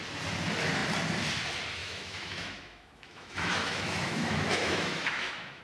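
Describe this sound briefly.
Rough scraping on a large sheet of paper as a hand-held lump drags soil across it in circles.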